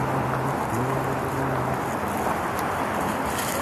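Steady outdoor rushing noise, with a low steady hum that sounds twice in the first two seconds, each time for about a second.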